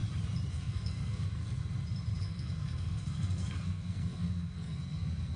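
Steady low rumble of a moving vehicle heard from inside its cabin, with a faint steady high whine above it.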